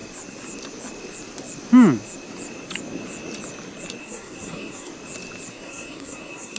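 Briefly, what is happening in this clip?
Night insects chirping steadily in a rhythmic chorus at two high pitches.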